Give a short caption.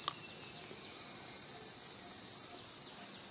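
A steady, faint, high-pitched drone of an insect chorus.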